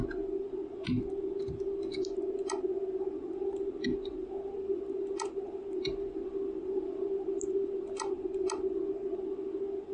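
Computer keyboard and mouse clicks, single and a second or more apart, over a steady low hum.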